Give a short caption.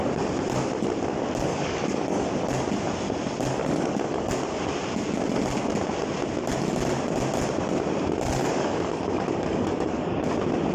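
Many fireworks and firecrackers going off at once: a dense, continuous crackling packed with frequent sharp bangs, with no pause.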